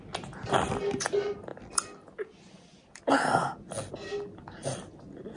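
A toddler chewing broccoli with his mouth full: soft wet smacks and crunches. About three seconds in comes a louder snuffling sniff through a stuffy nose.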